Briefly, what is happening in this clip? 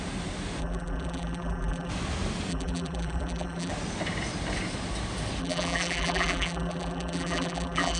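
City street traffic with a tram.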